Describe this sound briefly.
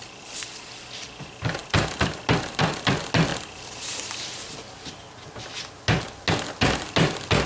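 A silicone loaf mold full of fresh soap batter being knocked down on a countertop.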